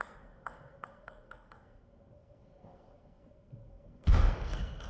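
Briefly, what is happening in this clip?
Celluloid-type table tennis ball clicking: a series of light bounces while the serve is readied.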